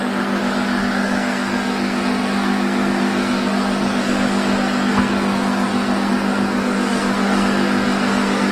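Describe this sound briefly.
Tank column's diesel engines running as the tanks approach along a road: a steady low drone that grows gradually louder.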